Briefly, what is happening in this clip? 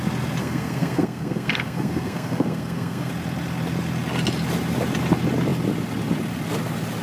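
Boat engine running steadily at low speed, a steady low hum, with a few light knocks.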